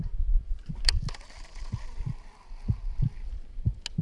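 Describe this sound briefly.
Irregular low thumps and rumble of handling and movement on a chest-mounted GoPro Hero 5's microphone, broken by a few sharp clicks and short bursts of hiss.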